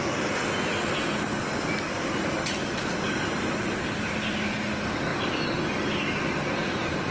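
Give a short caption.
City street traffic at an intersection: a steady rumble and hiss of vehicles.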